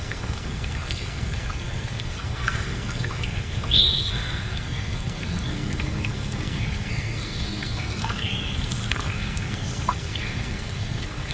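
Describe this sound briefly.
Birds calling in bushland with scattered short chirps over a steady low background rumble.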